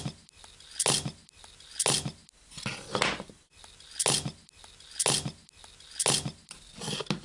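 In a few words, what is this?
toys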